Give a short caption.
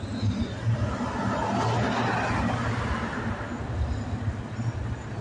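A car engine idling as a low steady hum.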